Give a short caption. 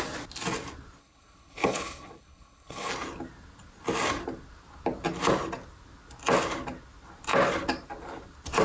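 Chef's knife dicing a tomato on a plastic cutting board.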